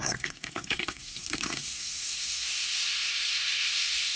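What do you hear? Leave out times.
A few sharp clicks and crinkles over a steady low hum.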